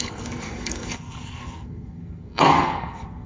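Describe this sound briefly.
An aerosol spray-paint can shaken hard.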